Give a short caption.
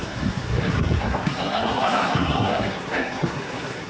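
Footballs being kicked and passed back and forth.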